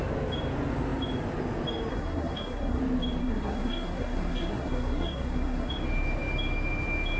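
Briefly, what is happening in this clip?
Onboard sound of a Volvo B7TL double-decker bus's six-cylinder diesel engine running.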